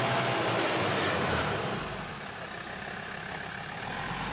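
Ford Ranger Wildtrak pickup's engine revving hard at full throttle, its tyres spinning on slippery mud, then the revs drop back about one and a half seconds in to a lower, steadier running note. The truck is stuck for lack of grip, on tyres the uploader calls the wrong ones for this terrain.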